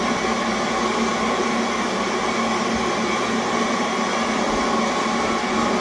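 A steady mechanical whirring hum, unchanging and without rhythm.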